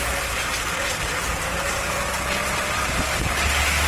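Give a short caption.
Lada Niva VAZ-21213's four-cylinder petrol engine pulling the car slowly along a snowy forest track, heard from a camera mounted on the outside of the body.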